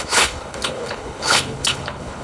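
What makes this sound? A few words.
ferro rod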